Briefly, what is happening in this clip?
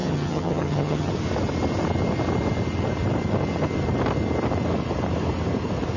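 Motorcycle ridden at road speed: a steady rush of wind on the microphone over engine and tyre noise.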